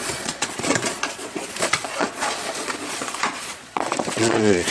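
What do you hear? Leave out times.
A cardboard box being pulled open and its plastic-wrapped contents handled: a run of crinkling, crackling and scraping with occasional sharp tears.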